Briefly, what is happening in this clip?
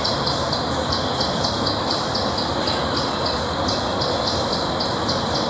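Insects calling in the woods.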